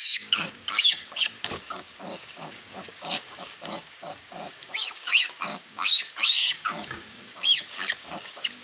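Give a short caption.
Newborn piglet squealing over and over in short, high-pitched squeals while it is held and restrained: distress squeals.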